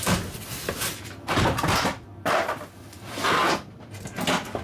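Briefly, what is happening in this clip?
Unboxing and assembling small plastic egg incubators: cardboard box flaps and packaging rustling, and plastic parts and egg-turner rails clacking and scraping together in an irregular run of short bursts.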